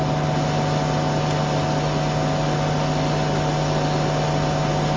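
Steady low electrical hum with a few faint higher tones over an even hiss, unchanging throughout, with no clicks or other events.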